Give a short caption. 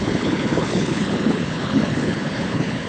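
Wind buffeting an outdoor microphone.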